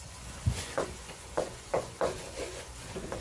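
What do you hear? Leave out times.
Wooden spatula knocking and scraping against the inside of a cast-iron Dutch oven as raw eggs are stirred into the chopped filling.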